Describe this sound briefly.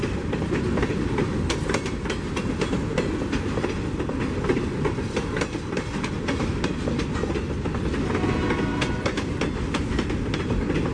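Freight cars rolling past close by: a steady rumble of steel wheels on rail, with rapid clicks as the wheels pass over rail joints.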